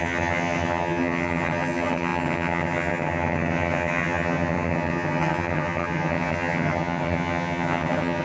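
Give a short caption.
Empty goods wagons of a freight train rolling past: a steady rattling rumble of wheels on the track.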